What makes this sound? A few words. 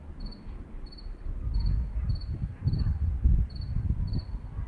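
cricket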